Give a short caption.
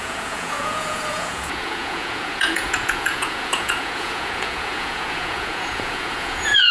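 Spitz puppies.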